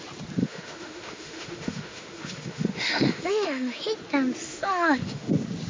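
A child's wordless shrieks and squeals in rough play: a run of about five short, high cries that fall in pitch, starting about halfway through.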